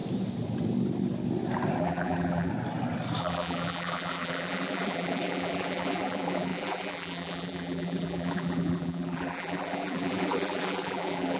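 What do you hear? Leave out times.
Ocean surf breaking and washing through the shallows, the rush of water swelling and easing as each wave comes in.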